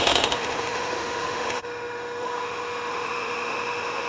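Five-speed electric hand mixer running with its wire beaters in a thin yeast-dough batter, rattling against the bowl briefly near the start. About two seconds in its sound drops and softens, then it runs on steadily.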